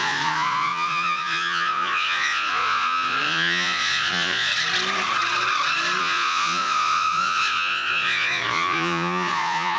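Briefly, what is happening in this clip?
Cars doing donuts: tyres squealing without a break while the engines rev, their pitch rising and falling over and over.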